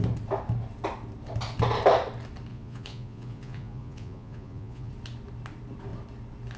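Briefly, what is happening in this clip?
A sheet of paper being folded and creased by hand on a tabletop.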